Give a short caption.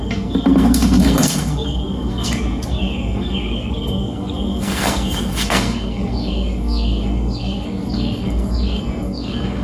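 Engine oil trickling from an outboard's drain hole into a plastic bucket, faint and steady.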